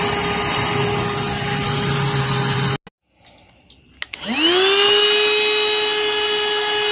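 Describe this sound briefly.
Youmiai cordless handheld mini vacuum cleaner running, its small motor giving a steady high whine over the rush of air.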